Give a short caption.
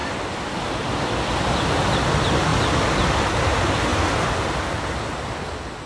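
Ocean surf washing onto a beach.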